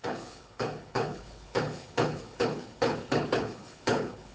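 Pen strokes on a display screen while a word is handwritten: about ten short taps and scrapes, roughly two a second.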